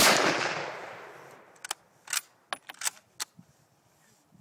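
A single shot from a 1937 Mosin-Nagant bolt-action rifle in 7.62×54R, loud and sudden, its echo dying away over about a second and a half. About two seconds in comes a quick run of sharp metallic clicks as the bolt is worked.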